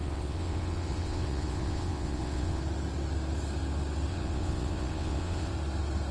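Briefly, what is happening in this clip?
Komatsu hydraulic excavator's diesel engine running steadily while it digs.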